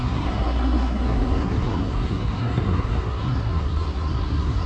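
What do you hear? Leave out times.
Small-displacement motorcycle engine running steadily while riding, its pitch rising and falling with the throttle.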